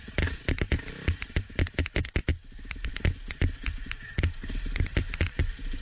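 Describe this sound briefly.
Enduro motorcycle engine running over a rough trail.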